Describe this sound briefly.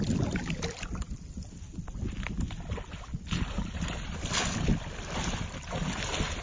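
Wind rumbling on the microphone over pond water splashing and sloshing.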